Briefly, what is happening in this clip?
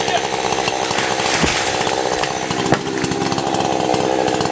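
Chainsaw running steadily.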